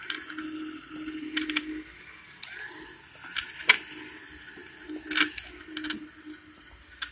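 Fire Bird V robot's small DC geared drive motors whirring in short spells, starting and stopping several times as the set speed changes, and dying away near the end. Sharp clicks and taps from handling the robot cut across the whir, loudest about four and five and a half seconds in.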